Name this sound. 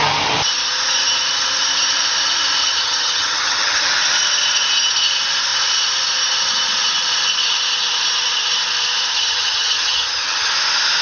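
angle grinder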